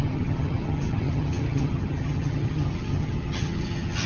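Air conditioner running in a closed room: a steady low hum with a few constant low tones.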